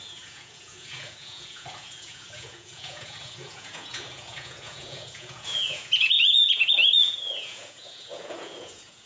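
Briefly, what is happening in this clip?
Javan grey-throated white-eye calling: short, clear notes that slide downward, given in twos and threes with gaps between.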